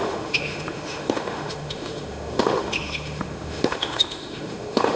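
Baseline rally on a hard tennis court: a tennis ball struck crisply by rackets five times, about every second and a quarter, with short high shoe squeaks on the court surface between the hits.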